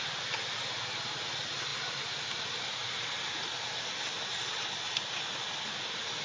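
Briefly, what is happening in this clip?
Steady outdoor background hiss with a faint, constant high-pitched drone, broken by a few faint ticks.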